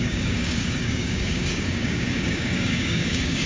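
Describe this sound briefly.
Intermodal freight train's wagons, loaded with semi-trailers and tank containers, rolling past very slowly: a steady low rumble with scattered faint clicks from the wheels on the rails.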